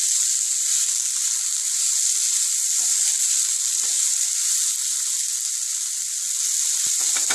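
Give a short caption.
Cut okra sizzling steadily as it fries in hot oil in a non-stick pan. A wooden spatula scrapes and knocks against the pan as it is stirred, with a few louder strokes.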